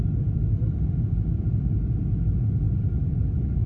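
Steady low rumble of a Boeing 777-300ER airliner's engines and airflow, even throughout, with a faint thin steady whine above it.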